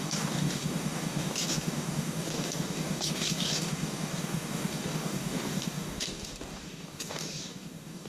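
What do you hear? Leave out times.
Scattered light clicks and rattles of mountain-bike parts and gear being handled during assembly, over a steady low rumble.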